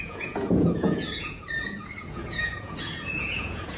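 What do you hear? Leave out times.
Canaries chirping in short repeated calls.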